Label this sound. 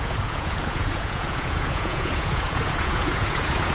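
ambient noise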